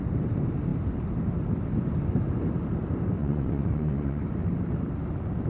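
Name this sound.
wind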